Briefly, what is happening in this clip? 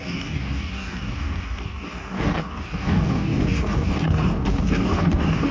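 Wind buffeting the microphone while riding a mountain bike, with tyre rumble and scattered clicks and rattles from the bike rolling over leaf-strewn ground and pavement.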